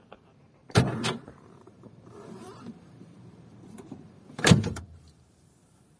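Electric door lock actuator in a Ford Escort door, fired by a wired push button: two short motorized clunks, one about a second in and another a little before five seconds, each a quick double stroke.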